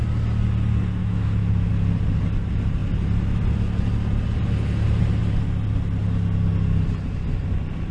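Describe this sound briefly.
Yamaha motorcycle engine heard from the rider's seat while riding a winding road, its pitch rising and falling with the throttle over steady wind noise.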